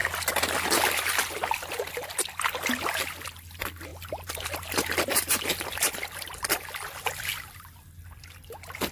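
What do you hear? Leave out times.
A shoal of carp feeding on bread at the surface: constant splashing, with sucking, slurping clicks as mouths break the water.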